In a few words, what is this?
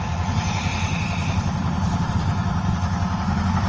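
diesel locomotive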